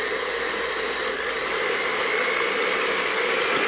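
Electric hand mixer running steadily with a constant motor whine, its beaters whisking raw egg whites that are still liquid, at the start of whipping them for meringue.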